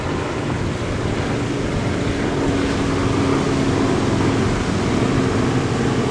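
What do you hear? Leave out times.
Steady rush of breaking surf and wind on the microphone.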